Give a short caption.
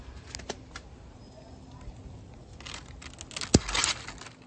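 Opo vine leaves rustling and crinkling as they are handled.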